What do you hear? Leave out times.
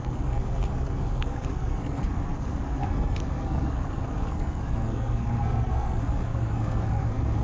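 Inside a moving vehicle's cabin.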